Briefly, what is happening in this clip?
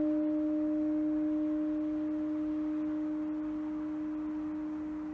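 A church bell's ringing dies away after the last stroke: one steady hum with fainter overtones, slowly fading, with no new strikes.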